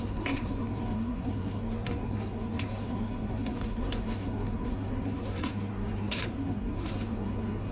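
Silicone pastry brush dabbing and spreading egg-yolk wash over raw börek dough, with soft wet squishes now and then, over a steady electrical hum.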